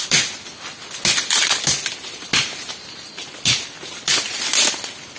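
Firewood being broken up by hand for a cooking fire: about ten sharp snaps and cracks at irregular intervals, with rustling between some of them.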